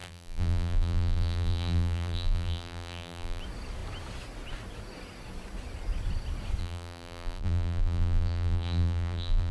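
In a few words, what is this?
wind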